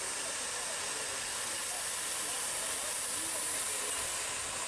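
Steady hiss of steam escaping from the idling DM&IR 332 steam locomotive.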